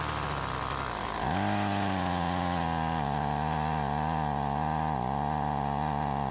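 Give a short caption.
Ryobi 25cc two-stroke string trimmer pull-started with a few pulls, catching and idling with a wavering pitch.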